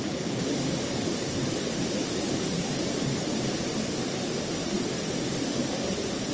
Soundscapes > Nature
Waterfall River Capdella (Spain)
Medium waterfall in the Cabdella River.
river, liquid